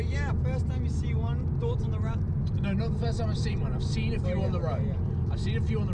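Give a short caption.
Steady engine and road drone inside the cabin of a moving Alpine A110, with its turbocharged four-cylinder pulling at an even pace.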